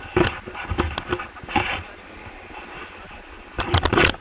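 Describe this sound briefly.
Wind blowing across an action camera's microphone in paraglider flight.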